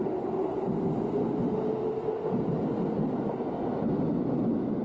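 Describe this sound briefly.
Kintetsu electric commuter train pulling out of an underground station: its traction motors whine, rising in pitch as it gathers speed, over loud wheel rumble and clatter that echoes off the platform. After an abrupt cut, a standing Kintetsu 1220 series train hums with several steady tones.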